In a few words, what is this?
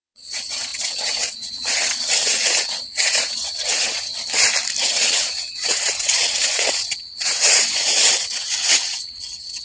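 tree frogs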